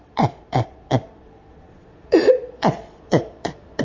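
A person laughing hard with almost no voice: short breathy bursts, three in the first second, then a lull, then four more in the second half.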